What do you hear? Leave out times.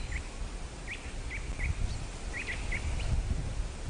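Wind rumbling in gusts on an outdoor microphone, with about a dozen short chirping calls from small birds in loose groups.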